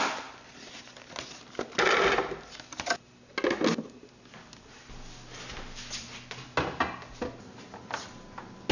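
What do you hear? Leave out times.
Plastic bins and food containers being handled and set down on glass refrigerator shelves: irregular knocks and clatter, with a few louder bumps.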